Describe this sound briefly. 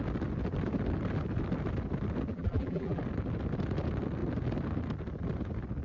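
Wind buffeting the microphone aboard a moving boat.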